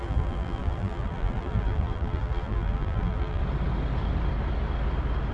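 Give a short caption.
Heavy diesel truck engine running steadily with a constant low hum.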